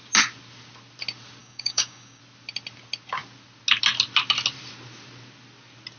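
Typing on a computer keyboard: scattered key clicks, the loudest a single sharp one just under half a second in, with a quick run of keystrokes about four seconds in.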